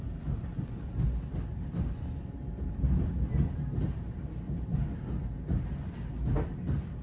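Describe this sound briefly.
Ride noise of an NJ Transit Main Line push-pull commuter train in motion, heard from on board: a steady low rumble from the wheels and running gear, with scattered short knocks along the way.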